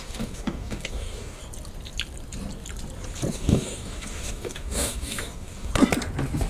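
Close-up wet eating sounds of several people eating rice and curry with their hands: chewing, lip smacks and fingers squishing food, a steady run of short clicks, with a couple of louder knocks about four and a half and five and a half seconds in.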